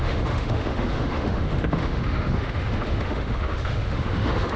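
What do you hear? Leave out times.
Wind buffeting the microphone over the rattle and clatter of a mountain bike rolling down a rocky dirt trail, with scattered knocks as the tyres hit stones.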